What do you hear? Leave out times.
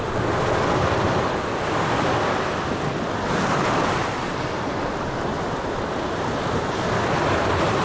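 Small waves breaking and washing up a sandy beach.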